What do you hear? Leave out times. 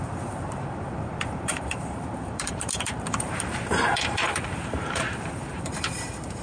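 Scattered, irregular light metal clicks and clinks of a hand tool, a socket on an extension, being handled and fitted onto a bolt on a van's gearbox casing, before it is turned by hand.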